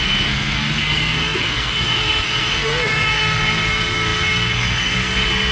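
Cordless handheld vacuum cleaner running steadily with a high whine, its crevice nozzle sucking up potting soil from a tabletop.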